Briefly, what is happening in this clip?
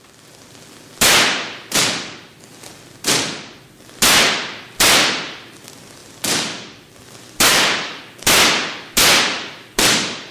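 Loud high-voltage spark discharges from a lightning-pumped nitrogen laser firing repeatedly.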